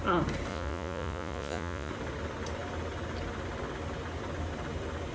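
A brief spoken "um", then a steady low background hum with a couple of faint ticks.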